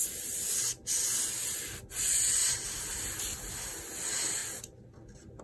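Airbrush spraying paint, a high hiss of air in three spells separated by two brief pauses about a half and one and a half seconds in, cutting off sharply about four and a half seconds in.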